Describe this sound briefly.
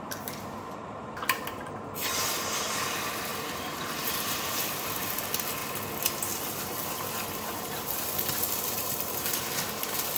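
Food sizzling in a frying pan as it is stirred.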